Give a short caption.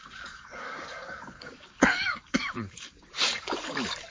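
Kayak paddle strokes.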